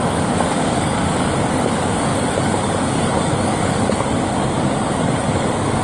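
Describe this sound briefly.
Steady wash of breaking surf and wind on the microphone, with the low drone of outrigger fishing boats' engines beneath it.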